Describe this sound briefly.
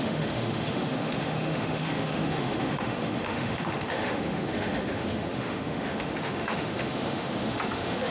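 Rascal 235 electric mobility scooter driving slowly across wet concrete: a steady hiss from its motor and tyres on the wet surface, with scattered light clicks.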